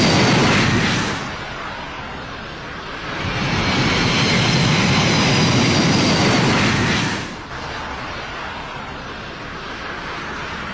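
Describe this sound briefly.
Antonov An-225's Progress D-18T turbofan engines.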